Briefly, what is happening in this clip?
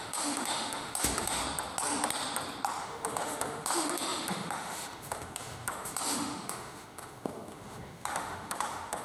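Table tennis rally: the ball clicking quickly back and forth between bats and table in a fast, steady rhythm.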